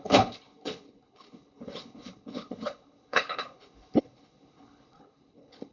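Hard plastic knocking and clattering as a plastic termite bait-station box is handled against a plastic bucket: a run of about ten sharp knocks over some three seconds, the first the loudest.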